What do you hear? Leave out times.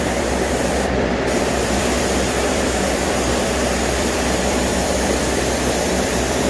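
Iwata Eclipse airbrush with a .5 mm setup spraying paint in a steady hiss.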